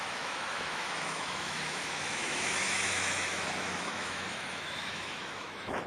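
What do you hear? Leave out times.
Wind rushing over the microphone in swells that rise and fade.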